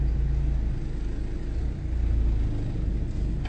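Low, steady rumble of a car engine and road noise, with a short click about three and a half seconds in.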